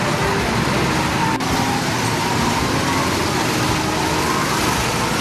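Gas-powered go-kart engines running steadily as karts circle the track, a continuous engine drone.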